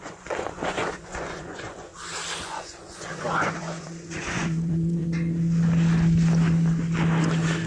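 Footsteps in snow and handling noises, with a steady low hum that grows louder about halfway through.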